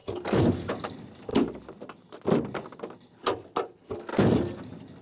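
Kubota UTV tailgate worked one-handed by its new cable pull, latching and banging shut again and again: a run of heavy clunks about once a second.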